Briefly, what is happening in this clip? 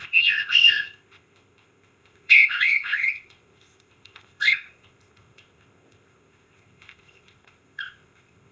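Whiteface cockatiel singing.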